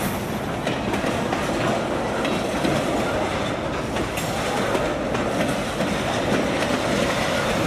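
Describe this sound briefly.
Freight cars of a mixed freight train, lumber-loaded centerbeam flatcars and boxcars, rolling past close by: a steady loud rumble of steel wheels on rail, with occasional sharp clicks.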